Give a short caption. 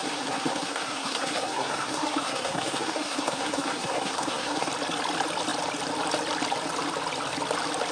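Small mountain brook babbling and trickling over rocks, a steady, unbroken flow of water.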